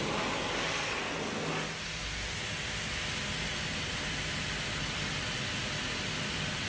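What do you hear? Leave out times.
Steady, loud rushing hiss of a pet grooming blow dryer.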